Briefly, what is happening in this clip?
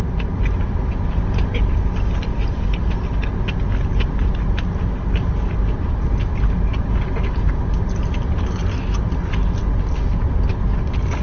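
Close-up biting into and chewing a bacon cheeseburger.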